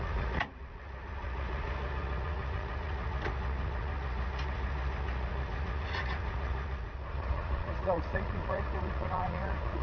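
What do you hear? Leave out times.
Pickup truck engine idling steadily, with a few separate knocks along the way.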